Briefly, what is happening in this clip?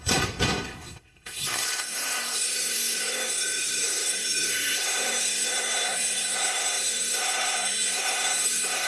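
AC TIG welding arc on aluminium: a steady electric buzz made of several even tones.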